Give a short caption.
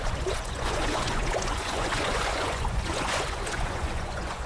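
Aquarium water gurgling and trickling.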